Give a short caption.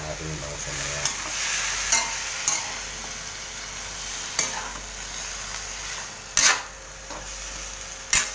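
String beans and eggplant sizzling in a wok while a metal ladle stirs them, with irregular clicks and scrapes of the ladle against the pan.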